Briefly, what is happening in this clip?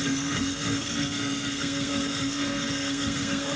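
7-Eleven Seven Café smoothie machine blending a smoothie in its cup.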